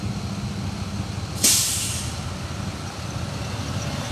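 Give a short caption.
Street traffic: vehicle engines running and a car driving past.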